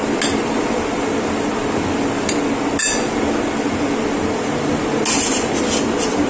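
Steel spoon clinking against a glass tumbler and a steel plate as banana slices are spooned into the glass: a few light clinks, one sharp louder clink about two and a half seconds in, and a short cluster near the end, over a steady low background hum.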